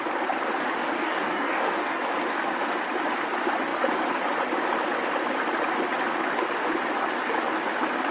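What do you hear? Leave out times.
A shallow creek flowing over rocks: a steady, even rushing of water.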